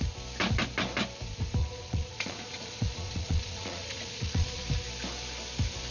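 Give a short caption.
Shrimp and ground pork sizzling as they fry in a nonstick pan, with a wooden spoon stirring and knocking against the pan again and again.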